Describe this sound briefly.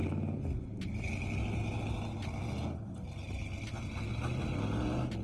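1993 Chevy K1500 pickup's engine working under load as the truck climbs a steep dirt bank.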